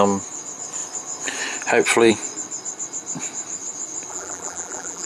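Crickets chirping steadily in the background, a fast, even, high-pitched pulsing. A man's voice cuts in twice over it: a drawn-out, falling hesitation sound at the very start and a short one about one and a half seconds in.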